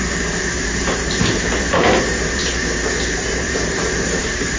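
Steady room hiss with a low hum, with faint small ticks and rustles of hands working strips of tape and paper, and one brief louder sound about two seconds in.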